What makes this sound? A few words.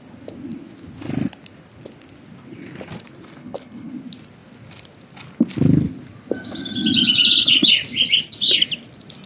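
songbird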